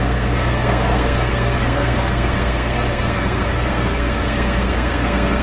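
Steady low hum with an even hiss underneath: room tone, with no other events.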